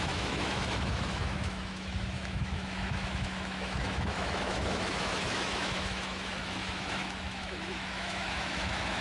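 Small surf breaking and washing up a sandy shore, swelling and easing, with wind buffeting the microphone as a low rumble. A faint steady low hum runs underneath.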